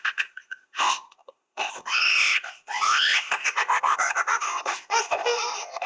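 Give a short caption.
Baby laughing in repeated bursts of high, quick-pulsed giggles, with a few short pauses between the fits of laughter.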